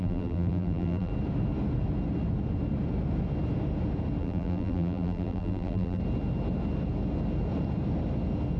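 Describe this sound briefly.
Cabin noise of a Boeing 737-500 in its climb: a steady, deep rumble of the CFM56-3 turbofan engines and rushing air, with a thin high whine held throughout.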